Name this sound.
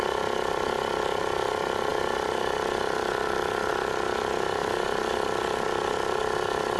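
tire inflator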